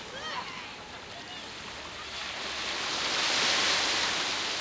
This is the sound of Weymouth beach approaching dusk, recording the sea gently encroaching further inward.